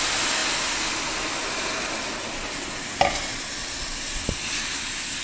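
Water poured into a pan of hot ghee and roasted semolina, sizzling and spattering as it hits the fat, with a spatula stirring through it. A short knock a little past halfway.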